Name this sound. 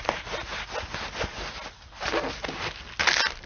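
plastic bag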